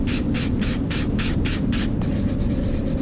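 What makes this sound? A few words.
charcoal drawing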